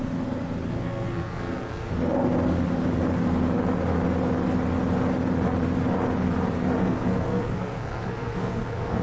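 Radial piston engine of a Grumman F8F Bearcat, a Pratt & Whitney R-2800 Double Wasp, droning steadily in flight.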